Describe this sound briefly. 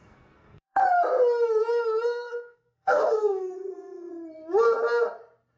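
A dog howling: three long howls, each starting high and sliding down in pitch. The first wavers.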